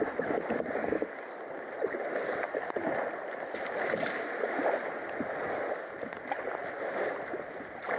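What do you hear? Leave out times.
Water gurgling and splashing around a kayak on the water, a continuous uneven wash without a clear paddle rhythm.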